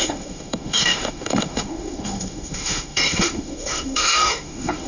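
Metal spatula scraping and knocking against an iron kavil griddle pan as rice-flour ghavne are lifted and turned over a wood fire. A few separate scrapes and clinks, the sharpest about a second in.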